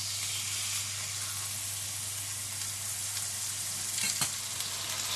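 Sirloin steak sizzling in hot oil in a frying pan, the sizzle starting abruptly as the steak is laid in and holding steady, with a few sharp pops about four to five seconds in.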